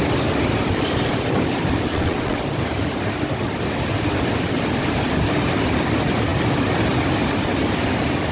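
Strong dust-storm wind blowing steadily across the microphone in a low, rushing rumble, with one short thump about one and a half seconds in.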